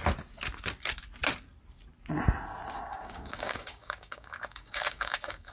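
Cellophane wrapper of a trading-card pack crinkling as it is torn open, in irregular crackles.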